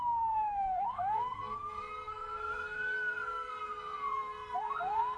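Emergency-vehicle siren wailing, its pitch sliding slowly down and up, with quick upward sweeps about half a second in and again near the end. A steady tone holds underneath it through the middle.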